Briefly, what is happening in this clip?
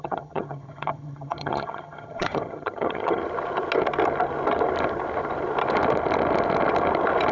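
Mountain bike riding down a dry gravel trail, heard from a camera mounted on the handlebar: tyres crunching over gravel, with many rattles and knocks from the bike.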